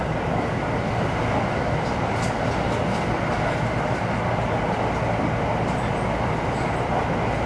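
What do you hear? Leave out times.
Steady running noise heard inside the passenger cabin of a JR West 225-series electric train at high speed: a continuous rumble of wheels on rail and of air rushing past.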